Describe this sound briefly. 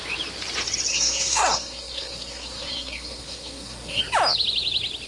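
Swamp wildlife ambience: a steady high-pitched insect drone.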